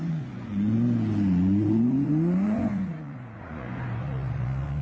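Audi R8 sports car engine revving hard as it pulls away, its pitch rising and falling several times. About three and a half seconds in the revving falls away, leaving a steady lower engine drone.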